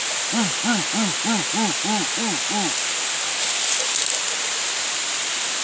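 An animal in the forest canopy giving a run of about eight hooting calls, each note rising and falling in pitch, about three a second. A short crackle of clicks follows about four seconds in, over a steady hiss.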